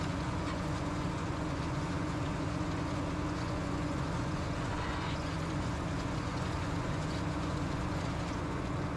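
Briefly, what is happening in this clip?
Farm tractor's diesel engine running at a steady speed, a constant drone with a steady hum that does not change.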